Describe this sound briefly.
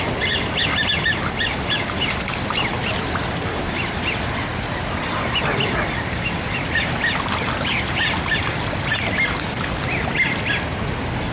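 Ducks dabbling and upending in shallow pond water, splashing.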